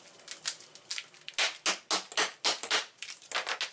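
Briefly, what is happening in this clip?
Stiff insulated 12-gauge solid copper wires, joined by a wire nut, being swung and whipped about, clattering against each other and the table in a fast run of sharp clacks.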